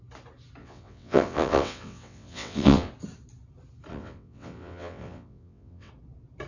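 Knocks and scrapes of a wooden chair and desk being handled as someone pulls up and sits down, in two loud bouts about one and two and a half seconds in, with lighter clicks and taps between and after.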